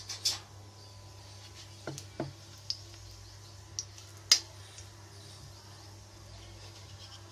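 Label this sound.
spatula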